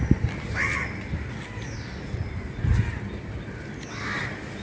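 A crow cawing twice, once about a second in and again near four seconds, with faint high descending chirps and a couple of low thumps on the microphone.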